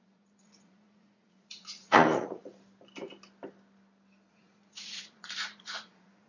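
Kitchen handling noises while bottles are swapped: one loud knock about two seconds in, as of a glass bottle set down on the counter, then a few light clicks, then three short scratchy sounds near the end as a plastic screw cap is twisted off a bottle.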